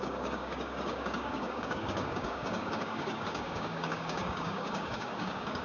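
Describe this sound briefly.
Ride-on miniature park train running along its track, with its wheels and cars clattering and rattling in a dense run of sharp clicks.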